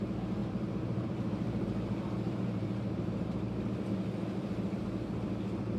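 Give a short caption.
Outrigger boat's engine running steadily while the boat cruises, a loud, even drone.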